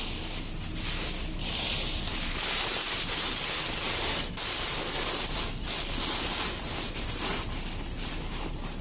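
Plastic bag crinkling and rustling as it is pulled and crumpled out of the inside of a handbag, in uneven bursts that are loudest in the middle.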